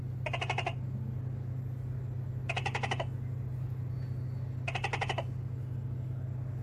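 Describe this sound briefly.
An animal call.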